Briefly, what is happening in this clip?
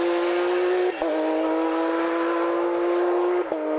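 Porsche 911 GT3 rally car's flat-six engine at full throttle.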